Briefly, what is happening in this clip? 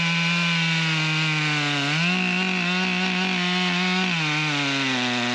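Large Stihl Magnum two-stroke chainsaw cutting through a big catalpa log at full throttle, its engine pitch sagging and recovering as the chain bites.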